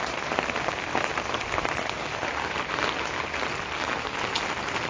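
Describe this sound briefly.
Heavy rain falling on a fabric canopy and a wet van roof: a steady hiss full of small drop ticks.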